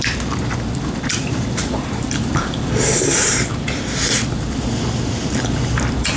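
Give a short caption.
A person eating at the table: chopsticks and a spoon clicking against ceramic bowls, with chewing and slurping between the clicks.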